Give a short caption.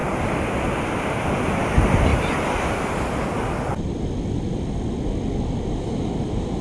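Heavy storm surf breaking on a beach in a strong tropical-storm wind.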